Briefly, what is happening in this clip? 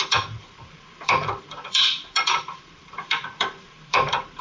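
Ratcheting wrench clicking in short runs of quick clicks with pauses between them, as the sway bar link's nut is loosened.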